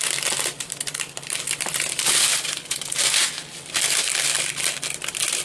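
Strips of sealed clear plastic packets of diamond-painting drills crinkling unevenly as hands handle and turn them over.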